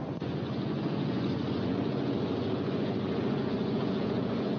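The four Wright R-1820 Cyclone radial engines of a B-17 Flying Fortress at takeoff power, giving a loud, steady, even drone of engines and propellers as the bomber makes its takeoff roll.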